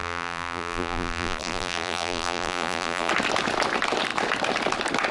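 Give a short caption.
Applause.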